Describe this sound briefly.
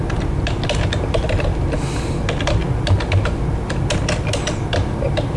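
Computer keyboard keys clicking as a command is typed: short irregular runs of keystrokes with pauses between them.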